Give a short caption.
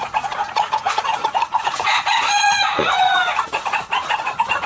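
Roosters clucking continuously.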